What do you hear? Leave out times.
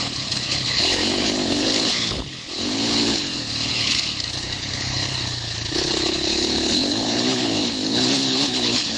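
KTM 450 single-cylinder four-stroke motocross bike engine, heard on board, revving up and falling back over and over as the rider accelerates along a dirt track.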